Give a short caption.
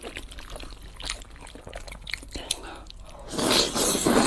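A person slurping and chewing thick instant black-bean-sauce (jjajang) noodles close to the microphone.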